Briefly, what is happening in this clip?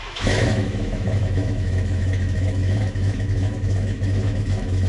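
1968 Chevelle SS big-block V8 starting.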